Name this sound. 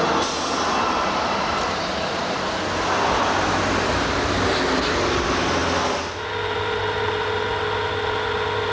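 traffic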